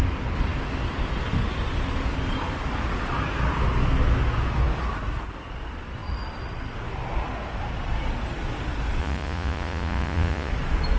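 City street ambience: a steady low rumble of traffic and general street noise, briefly a little quieter just past the middle.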